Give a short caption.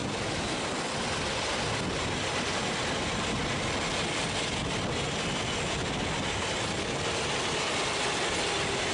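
Racing kart engine heard from an onboard camera, running steadily at speed along the straight.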